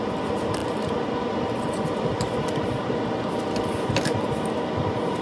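Scattered small clicks and snips of a hand wire stripper working insulation off thin wires, the sharpest about four seconds in, over a steady background hum.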